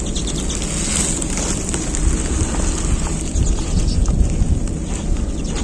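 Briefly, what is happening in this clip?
A flock of common redpolls calling faintly from a birch tree: short, scattered call notes over a low, steady background rumble.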